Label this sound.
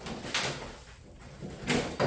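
scraping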